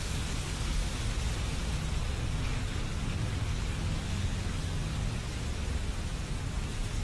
Badesee Madlow, Cottbus - wind in bush
pond in the park, no poeple around, wind in a hazelnut bush
(Sony PCM D50, Primo EM172)